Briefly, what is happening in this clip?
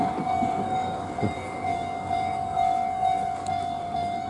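Japanese railway level-crossing warning bell sounding continuously as one steady ringing tone, over a steady rumbling noise.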